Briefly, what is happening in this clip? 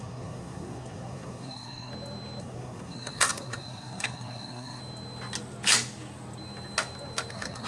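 Irregular sharp clicks and knocks, a dozen or more spread unevenly.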